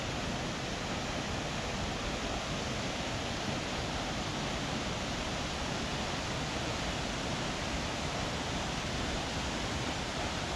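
Minoh Falls, a tall waterfall, pouring into its plunge pool: a loud, steady rush of falling water.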